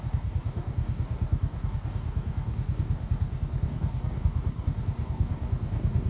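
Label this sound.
wind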